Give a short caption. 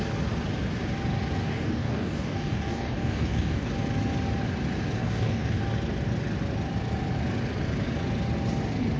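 Long-distance passenger train coaches rolling past a station platform: a steady, loud rumble of wheels on rails.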